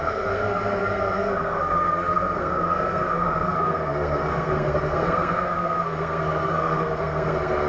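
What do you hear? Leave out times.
Blade 350 QX quadcopter's electric motors and propellers whining steadily, heard up close from on board, the pitch wavering slightly as it adjusts in flight.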